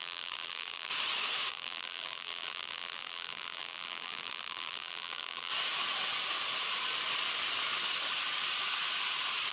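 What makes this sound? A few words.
sawmill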